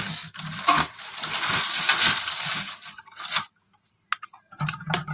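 Thin plastic carry bag rustling and crinkling as it is handled, stopping about three and a half seconds in; then a few sharp clicks and a short burst of rustling near the end.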